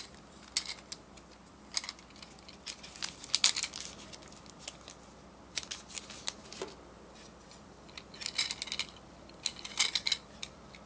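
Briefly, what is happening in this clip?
Fingers handling a small hard plastic birdcage toy: irregular clicks, taps and rubbing of the plastic bars, hinged cage halves and hanging chain as it is turned over and opened.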